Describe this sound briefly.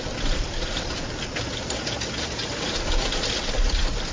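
Heavy rain hitting a bedroom window, heard from inside, a dense stream of small drop ticks.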